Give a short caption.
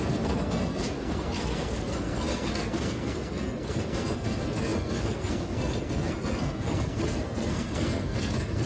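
Vintage R1/9 subway cars running through a tunnel, heard at the car's end door by the gap between cars: a steady, loud rumble of wheels on rail with frequent clicks over the rail joints.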